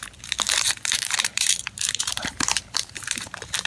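Plastic wrapper of a football trading card pack being torn open by hand, crinkling and crackling in quick, irregular snaps; the wrapper is tough to tear.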